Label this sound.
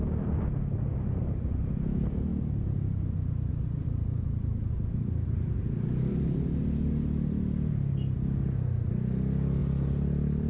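motorcycle engine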